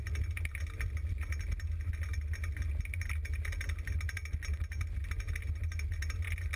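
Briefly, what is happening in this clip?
Four-wheeled dryland dog-sled rig rolling fast over a dirt forest trail: a steady low rumble of the wheels and frame.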